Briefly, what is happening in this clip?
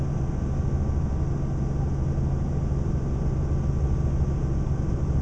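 Steady drone of a helicopter in flight, heard from inside the cabin: a strong low hum with faint higher whining tones above it.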